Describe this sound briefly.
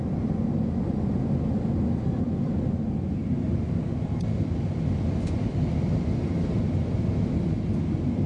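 Steady low rumble of cabin noise inside an Airbus A320 in flight, the IAE V2500 turbofans and the airflow over the fuselage heard from a window seat.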